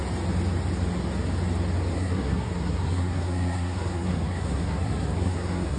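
Steady low mechanical hum with an even rushing noise underneath, unchanging throughout.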